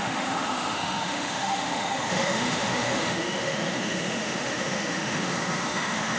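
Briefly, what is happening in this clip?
Roomba robot vacuum running across a rug.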